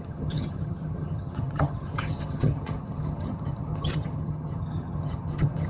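Small folding knife cutting through the fuses between the cardboard tubes of a firework cake: a few short, sharp snips and clicks, the loudest about two and a half seconds in.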